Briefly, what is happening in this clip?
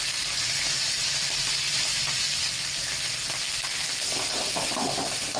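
Crab pieces sizzling steadily in hot oil in a pan with spices.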